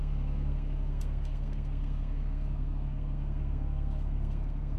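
Garden tractor's engine idling steadily, a low even hum.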